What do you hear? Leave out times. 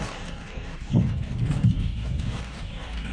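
Cars passing on a rain-wet road over a steady low engine hum.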